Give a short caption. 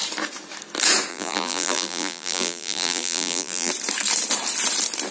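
Clear plastic wrapping crinkling and crackling as it is peeled off a cardboard product box, in irregular bursts.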